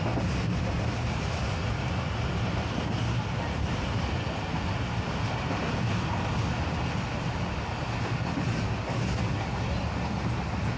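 Passenger train running at speed, heard from inside the carriage: a steady rumble and rush of wheels on rails.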